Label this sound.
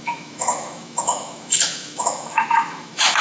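mouse and keyboard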